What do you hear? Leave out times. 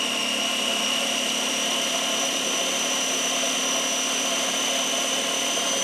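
Small electric mini food chopper running steadily with a high, even motor whine while it purées beets into hummus.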